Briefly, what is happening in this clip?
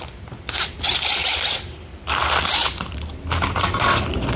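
Hands handling hand tools and a tool belt on a workbench: scattered clicks and knocks of metal tools and bits set down and picked up, with the rustle of nylon pouches and a plastic bag.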